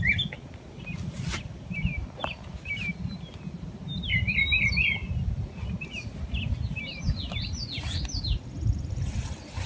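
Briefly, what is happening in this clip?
Songbirds chirping and trilling in repeated short phrases.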